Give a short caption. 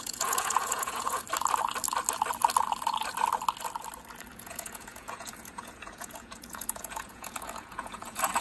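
Single-serve pod coffee maker brewing: a thin stream of coffee pouring into a ceramic mug.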